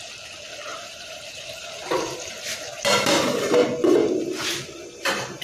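Beef sizzling quietly in an aluminium pot, then an aluminium plate clanking onto the pot as a lid: several sharp metal knocks and clinks from about three seconds in.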